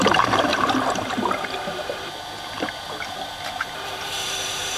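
Underwater bubbling and gurgling from scuba divers' exhaled air. It is loudest in the first second or so, then eases into softer, scattered crackling bubbles.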